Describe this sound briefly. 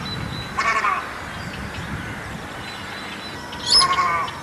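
White-browed crake calling in short, harsh chattering bursts.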